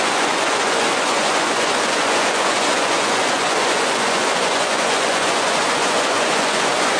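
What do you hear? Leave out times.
Rocky mountain creek rushing over boulders in whitewater rapids, a steady, unbroken wash of water noise.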